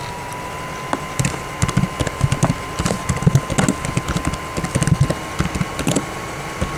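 Typing on a computer keyboard: irregular key clicks, several a second at times, with a louder pair of clicks near the end.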